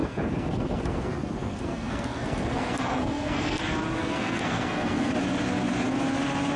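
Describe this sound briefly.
Several BMW 3 Series race cars passing in a close pack, engines revving up and down through the corner and accelerating away.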